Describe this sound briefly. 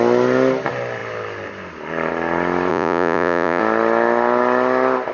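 Ford Focus RS MK3's 2.3-litre turbocharged four-cylinder, breathing through a modified, loud custom exhaust, accelerating hard away through several gears. The pitch climbs in each pull and drops at each upshift, and the sound fades as the car draws away.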